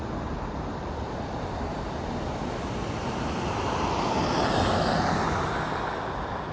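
Road traffic ambience: a steady low rumble of traffic, with one vehicle passing by that swells to its loudest about four and a half seconds in and then fades.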